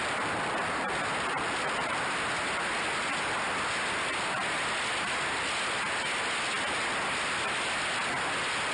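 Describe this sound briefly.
Steady, loud rushing of airflow over the microphone of a camera mounted on a radio-controlled jet's wing in flight, with no distinct engine tone.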